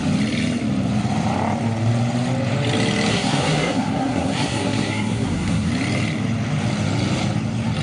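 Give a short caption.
Engines of several compact demolition-derby cars running and revving at once, their pitches rising and falling over each other, with a few short bangs of cars colliding.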